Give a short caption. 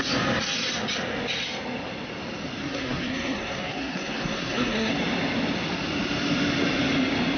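A DB Regional-Express, a BR 146 electric locomotive with double-deck coaches, passing through the station.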